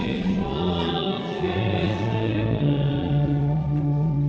Recording of Christmas mass service on the second day of Christmas.
recording made on my request but not by myself.
Recorded with Soundman OKM on Sony PCM D100